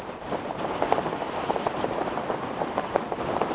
Vebron, France - Gargo mount
Climbing the Gargo mount. This is the most powerful wind I ever knew, with 130 km/h wind and 180 km/h bursts. Here is the summit. The wind is so powerful that my jacket is riven !